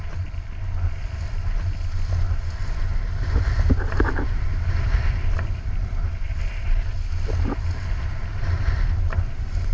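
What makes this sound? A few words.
water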